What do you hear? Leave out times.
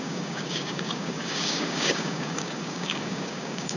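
A person eating with a metal fork from a paper plate: soft chewing and scraping, with a few sharp clicks.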